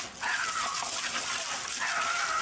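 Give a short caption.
A jet of water spraying with a steady hiss while a German Shepherd snaps at it, giving two drawn-out vocal sounds.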